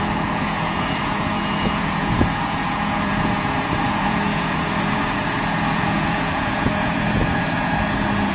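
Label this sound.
forage harvester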